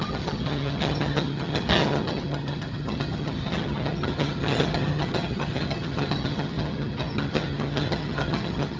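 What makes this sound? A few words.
freight train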